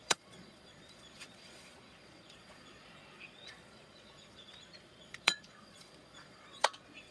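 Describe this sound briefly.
A heavy knife chopping raw meat on a wooden block.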